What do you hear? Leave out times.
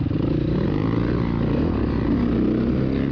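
Dirt bike engine running close up, its pitch rising and falling as the throttle is opened and eased over the trail.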